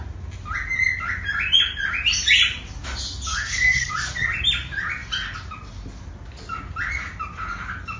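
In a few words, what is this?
cockatiel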